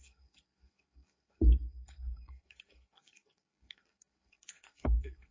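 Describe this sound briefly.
Close-miked eating sounds.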